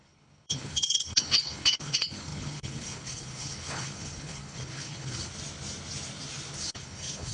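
A few quick, ringing clinks of glass about a second in, then a steady hiss.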